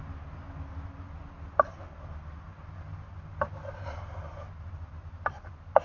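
Kitchen knife chopping tomatoes on a wooden cutting board: about four sharp knocks of the blade on the board, spaced a second or two apart, the loudest near the end.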